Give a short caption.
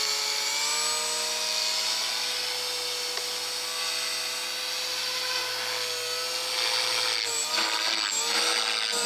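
Thunder Tiger Mini Titan E325 V2 flybarless electric RC helicopter finishing its spool-up.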